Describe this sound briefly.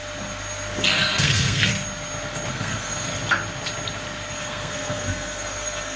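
Steady drone of a small electric motor.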